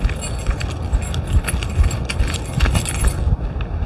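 Small metal pieces jingling and clinking in quick, uneven bursts while walking. The jingling stops about three and a half seconds in, as the movement stops.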